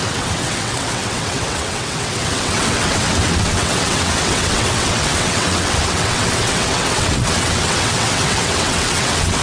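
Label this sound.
flowing water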